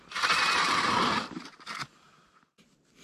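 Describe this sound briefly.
Plastic tackle boxes and fishing gear being handled: a few sharp clicks of lids and latches.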